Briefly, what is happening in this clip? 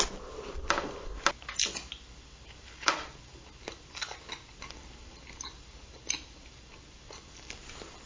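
A person biting and chewing a slice of soft keto sandwich bread close to the microphone, with wet mouth clicks and smacks.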